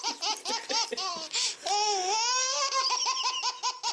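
A baby laughing hard: a rapid run of short, high-pitched laughs, with one longer squealing laugh about two seconds in.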